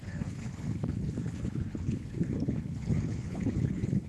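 Wind buffeting the phone's microphone, a steady low rumble, with a brief voice sound about a quarter of a second in.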